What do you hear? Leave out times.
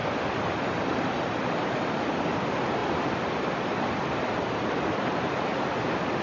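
Fast, shallow mountain river rushing over rocks and boulders: a steady, even rush of whitewater.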